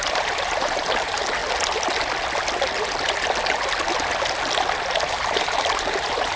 Berlin Buch, Lietzengraben / Graben 25 Schönerlinde - ditch, water inflow
Ditch Graben 25 Schönerlinde inflow into Lietzengraben. The Lietzengraben is a partly artificial watercourse located on the north-eastern outskirts of Berlin. Its headwaters are in the Schönower Heide, west of the district of Schönow in the state of Brandenburg, which belongs to the town of Bernau bei Berlin. After about 10 kilometres, it flows into the Panke on the right between Berlin-Buch and Berlin-Karow. The 45.3-square-kilometre catchment area (14.8 km² on Berlin territory) includes the former sewage fields between Schönerlinde and Hobrechtsfelde, the Bucher Forst forest designated as a landscape conservation area with the Bogenseekette and Lietzengrabenniederung NSG formed from two sub-areas, and the Karower Teiche NSG. The Lietzengraben is particularly important for the preservation of the wetland biotopes in the nature conservation areas.